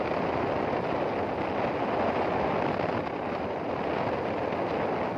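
Steady rush of wind on the microphone from a moving vehicle, mixed with road and vehicle noise.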